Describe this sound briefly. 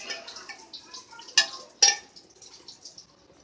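Metal ladle stirring vegetables and tomato masala as they fry and bubble in a pressure cooker pot.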